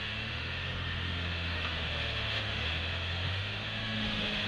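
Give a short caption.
An off-road SUV's engine revving and labouring through deep mud, its pitch holding, stepping and gliding up and down as the throttle changes, over a steady hiss of spinning tyres and spray.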